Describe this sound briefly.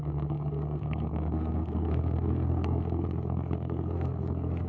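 A vehicle's engine running while driving, heard from inside the cabin, with steady road and tyre noise on a wet road.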